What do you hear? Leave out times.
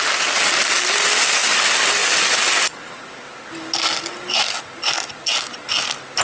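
Oreo cookies being crushed by hand inside a plastic bag: dense crinkling of the plastic and crunching of the biscuits in two long stretches with a quieter pause between.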